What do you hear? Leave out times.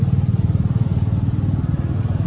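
A motor vehicle engine idling, a steady low throbbing rumble, with a thin steady high tone above it.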